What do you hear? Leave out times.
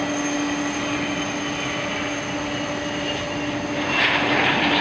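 Boeing 747-400 taxiing, its four turbofan engines at taxi idle: a steady jet whine over a constant hum.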